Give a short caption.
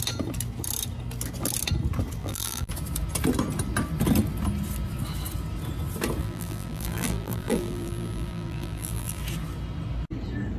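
Rapid, irregular metallic clicking and clinking of hand tools on engine hardware.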